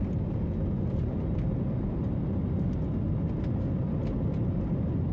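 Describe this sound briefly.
Airliner cabin noise during the takeoff roll and lift-off: the jet engines at takeoff thrust give a loud, steady low rumble with a faint steady whine.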